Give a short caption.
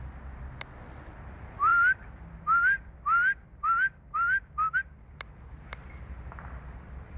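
A person whistling six short rising notes in quick succession, each a quick upward slide.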